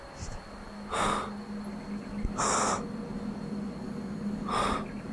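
A person breathing heavily: three loud, noisy breaths, roughly one every two seconds, over a faint steady hum.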